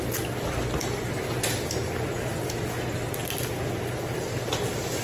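Steamed blue crab being picked apart by hand and eaten: scattered small sharp cracks and clicks of shell breaking, with wet squishing of the crab meat.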